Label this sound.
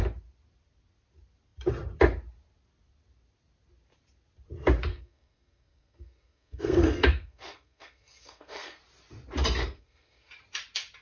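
bar clamps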